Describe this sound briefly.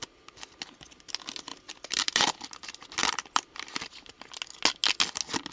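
A plastic-wrapped trading-card pack being torn open, the wrapper crinkling in a run of irregular crackles and rustles.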